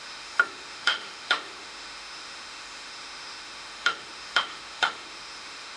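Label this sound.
hammer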